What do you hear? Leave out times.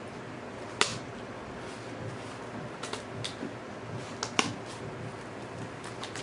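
A cardboard vinyl record mailer being handled and opened: scattered taps, scrapes and clicks of stiff cardboard over a steady fan-like background hum.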